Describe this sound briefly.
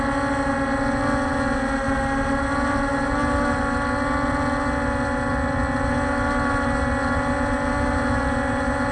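Walkera Scout X4 quadcopter's electric motors and propellers whining steadily in flight, heard from its onboard camera: several steady tones that waver a little in pitch, over a low rumble.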